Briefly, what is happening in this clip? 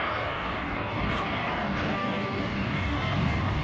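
Airbus A320-family twin-engine jetliner on its takeoff roll, its jet engines at takeoff thrust.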